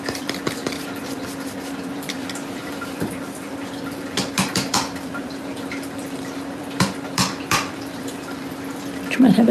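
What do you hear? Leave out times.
Sparse, faint ticks and taps on plastic.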